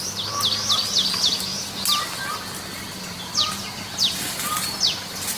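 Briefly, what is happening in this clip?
Small birds singing and calling.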